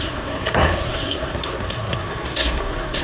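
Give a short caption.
Washed, soaked rice being put by hand into a steel pot of coconut-milk curry, with soft wet splashes and a few sharp knocks against the pot.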